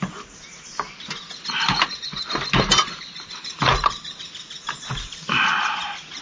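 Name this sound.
hydraulic pump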